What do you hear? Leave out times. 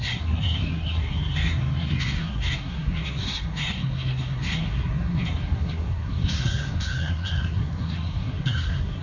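Birds chirping and calling in the trees, many short notes coming and going, over a steady low rumble.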